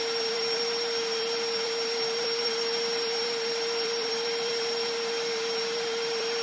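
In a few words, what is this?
carpet cleaner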